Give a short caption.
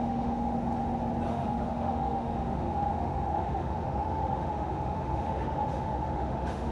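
Inside a Kawasaki Heavy Industries C151 MRT train running along the line: a steady rumble of wheels on rail with a constant low hum.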